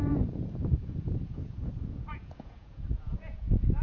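Players on a football pitch shouting short calls to each other, some distant, with a low, gusting rumble of wind on the microphone.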